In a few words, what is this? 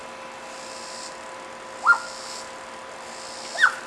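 yelp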